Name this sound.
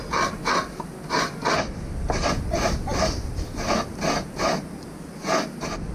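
scraping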